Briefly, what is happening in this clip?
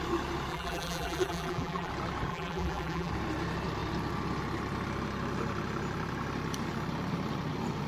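John Deere 5050D tractor's three-cylinder diesel engine running steadily under load while it pulls a rotavator through the soil.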